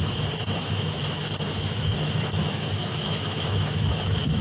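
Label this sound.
clicks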